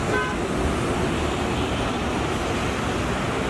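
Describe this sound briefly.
Road traffic noise with the low rumble of a Volvo B9R coach's rear-mounted diesel engine as the bus pulls away down the road.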